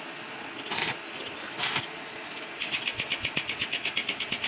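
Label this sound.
slag chipping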